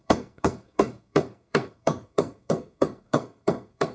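Hammer driving nails into a wooden board, with steady, evenly spaced blows of about three a second that stop shortly before the end.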